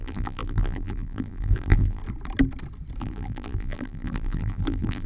first snowflakes falling on a single dried reed. contact microphones